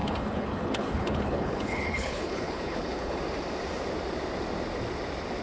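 A UAZ van driving slowly across open ground some way off: a steady engine and tyre rumble that slowly fades.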